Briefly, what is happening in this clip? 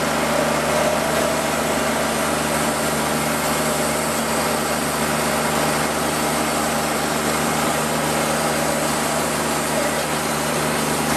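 Wood-Mizer portable band sawmill running at a steady high engine speed, its band blade cutting through a maple log.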